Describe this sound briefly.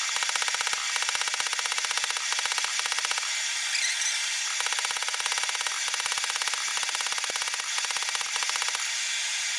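Hand hammer striking a white-hot cable Damascus billet on a steel anvil in runs of quick blows with a few short pauses, forge-welding the layers. Under the blows runs the steady hiss of a gas forge burner.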